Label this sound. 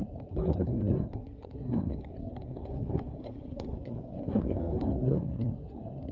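horse hooves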